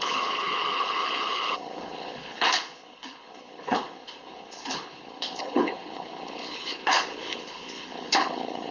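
Kittens jumping at a dangling toy mouse, their paws and landings knocking sharply on a hardwood floor and a wooden door, about six knocks spread a second or so apart. Near the start, a steady tone lasts about a second and a half.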